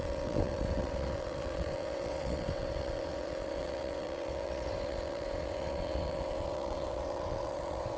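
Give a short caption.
Air compressor running steadily with a constant whine, pressurising the air-cannon launcher of a compressed-air rocket.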